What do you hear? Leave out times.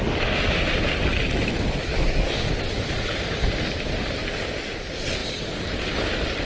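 Wind buffeting the microphone over the hiss of skis sliding on hard, icy snow during a downhill run.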